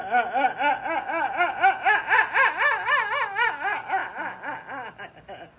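A person laughing: one long, unbroken run of voiced pulses, about five a second, each rising and falling in pitch, fading out near the end. It is the involuntary noise of someone letting go during a slow, deep abdominal massage.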